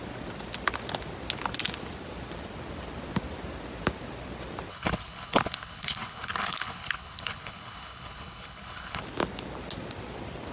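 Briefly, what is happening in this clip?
Hands handling packaged chipboard sticker sheets and a paper embellishment pack: soft crinkles, scratches and light taps of card and packaging, coming in several short bursts between quieter stretches.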